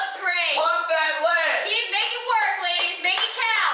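Speech: high-pitched young voices shouting without a break.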